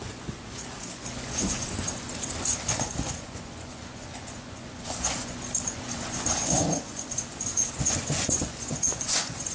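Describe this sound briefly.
Chihuahuas romping with a kitten on carpet: scattered scuffles and paw movements.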